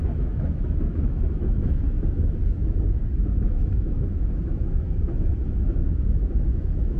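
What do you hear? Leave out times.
Steady low rumble of a deep London Underground station while riding an escalator up: escalator machinery and station ventilation.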